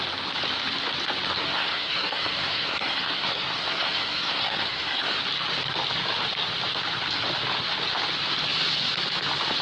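Steady hiss of falling rain, with many scattered sharp ticks of drops striking close by.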